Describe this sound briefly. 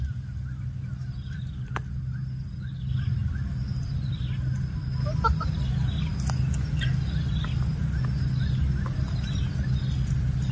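Outdoor field ambience: a steady low rumble and a thin, steady high-pitched whine, with many short falling chirps coming in quick series.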